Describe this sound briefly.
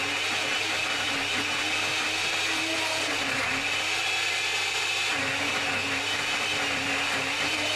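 Morphy Richards Easy Blend Deluxe blender motor running continuously as pineapple is pushed down onto its four-prong blade.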